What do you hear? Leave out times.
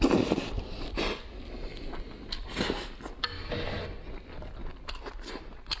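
Slurping and chewing of wide, chili-oil-dressed youpo noodles. Several long slurps.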